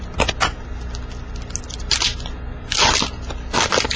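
Foil wrapper of a 2010 Bowman baseball card pack crinkling and tearing as it is opened, in a few short sharp bursts, the longest about three seconds in.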